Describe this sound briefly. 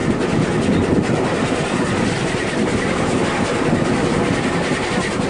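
Steady rumble and rattle of an open passenger wagon rolling along rails behind a small locomotive, with faint clicking of wheels over rail joints.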